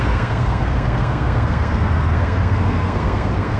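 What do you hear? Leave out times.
Steady low rumble of an Embraer Legacy 600's twin Rolls-Royce AE 3007 turbofans on final approach, with a faint thin whine above the rumble.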